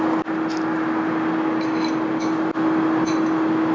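Steady room hum with one constant tone, and a few light clinks of chopsticks against a ceramic bowl and plate, around the middle and near the end.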